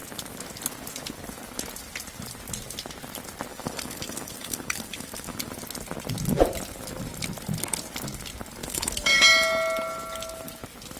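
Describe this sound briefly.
Rain pattering and dripping steadily.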